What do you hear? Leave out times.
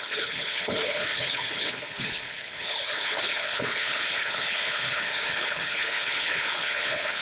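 Metal spatula scraping and clinking against an aluminium wok as chilli paste is stirred, over a steady sizzle of frying.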